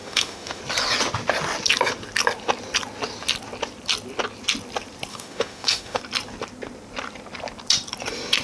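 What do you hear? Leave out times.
Close-miked chewing of spoonfuls of namul bibimbap (rice mixed with seasoned vegetables), with many short sharp clicks and wet mouth sounds coming irregularly throughout.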